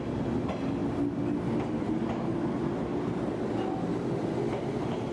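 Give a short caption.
JR Kyushu 415 series steel-bodied AC/DC electric multiple unit running: a loud steady rumble of wheels and running gear.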